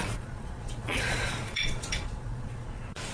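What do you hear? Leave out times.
A woman breathing hard in about five short, effortful exhalations while straining to twist the lid off a stuck pickle jar, with a few faint clicks between them. A steady low hum underneath.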